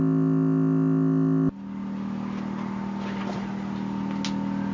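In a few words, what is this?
vibrating sled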